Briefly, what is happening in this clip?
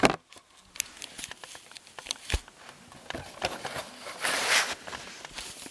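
Handling noise of plastic VHS tapes and their cases being picked up, moved and set down: scattered clicks and knocks.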